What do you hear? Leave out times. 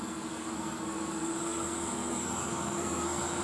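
Diesel engine of a sand-laden Mitsubishi Canter dump truck pulling up a hill with a steady hum, growing gradually louder as the truck approaches.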